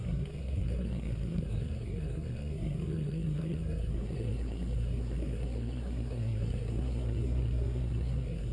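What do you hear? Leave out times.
Toyota Hilux engine running steadily at low revs, picked up close by a camera on the bonnet.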